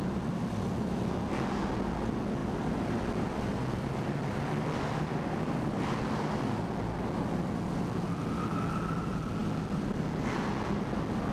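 Motorcycle engine running steadily at cruising speed, with wind and road noise.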